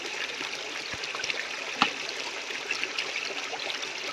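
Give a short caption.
Small stream running over rocks: a steady rush of water with a few faint clicks and knocks on top.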